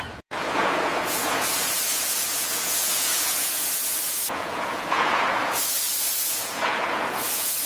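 Loud, steady hissing rush of steam. It starts abruptly about half a second in and swells and eases a few times.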